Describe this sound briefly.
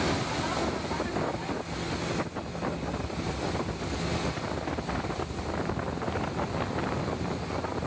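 Speedboat under way: a steady engine drone mixed with water rushing past the hull and wind buffeting the microphone.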